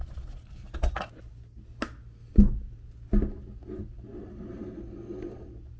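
A few separate knocks and thumps of an iMac being handled and laid flat on its back on a table, the loudest about two and a half seconds in.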